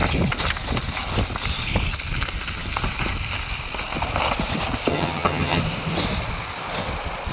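Mountain bike descending a rocky stone-pitched trail: tyres drumming over the stones, with many quick knocks and rattles from the bike and wind buffeting the microphone.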